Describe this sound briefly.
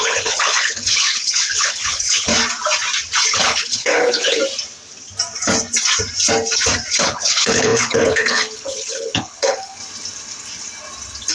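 Kitchen tap running into a sink during dishwashing, with frequent knocks and clinks of dishes and utensils.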